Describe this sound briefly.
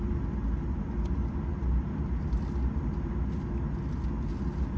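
Cabin noise inside a Boeing 737-800: a steady, deep rumble of its CFM56-7B engines and airflow at constant power, with a faint steady hum above it.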